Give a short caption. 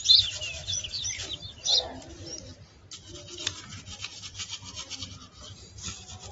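A toothbrush scrubbing the rusty housing and armature end of a small DC sprayer motor. It makes a soft scratchy rubbing in repeated strokes with brief pauses. The brushing clears the rust that had got into the armature and jammed the motor.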